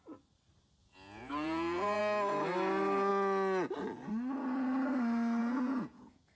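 Cattle mooing: two long, loud moos, the first rising in pitch at its start before holding steady, the second steady.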